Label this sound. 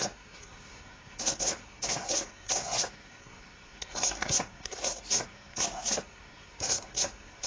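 electric motor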